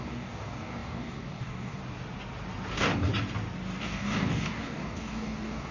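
KOBE wheel loader's diesel engine running steadily, with a loud scraping clatter about halfway through and a smaller one after it as the steel bucket digs into the ground and rubbish.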